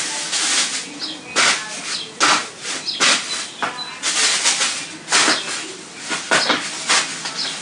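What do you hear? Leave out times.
Bagged ice cubes crunching underfoot as they are crushed.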